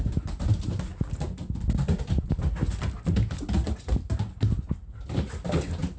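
A German shepherd romping with a kitten on a wooden floor: a busy, irregular run of paw thuds, knocks and scrabbles.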